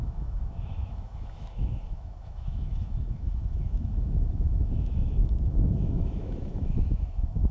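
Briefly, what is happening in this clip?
Wind buffeting the camera's microphone.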